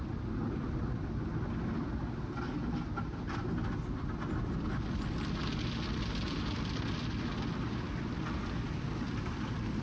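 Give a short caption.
Peco tunnel car wash equipment working on the car, heard from inside the cabin.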